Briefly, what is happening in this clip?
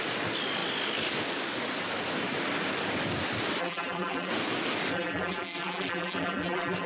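Wind and small waves washing onto a lake shore, a steady rushing noise.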